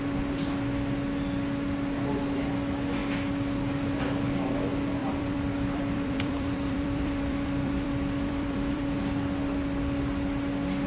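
Steady electrical hum in the recording, one constant low tone with fainter overtones, with a few faint clicks.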